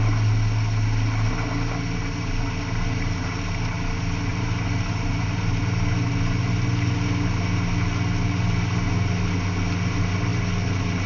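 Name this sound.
boat engine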